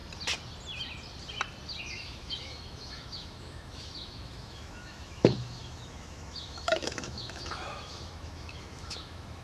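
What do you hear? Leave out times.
A skateboard rolling through a concrete bowl.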